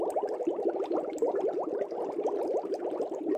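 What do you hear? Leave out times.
Steady, continuous bubbling water, a dense unbroken stream of small bubbles at an even level.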